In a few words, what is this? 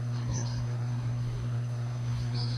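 bird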